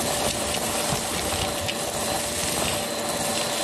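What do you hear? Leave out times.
Hoover vacuum cleaner motor switched off and winding down.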